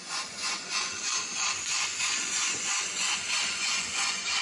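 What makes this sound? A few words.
model train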